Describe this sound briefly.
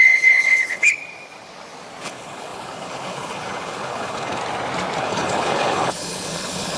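A 5-inch gauge live-steam model locomotive running past with its steam hissing, louder as it nears.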